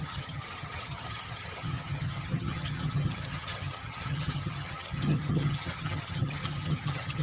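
Wind buffeting the microphone of a camera riding on a moving bicycle, in irregular low gusts that get heavier about one and a half seconds in.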